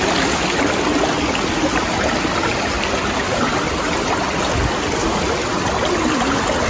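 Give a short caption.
Storm runoff streaming and trickling over rocks in a small rain-swollen creek, a steady rush of water.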